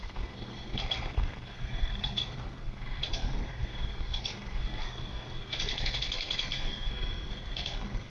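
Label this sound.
clicks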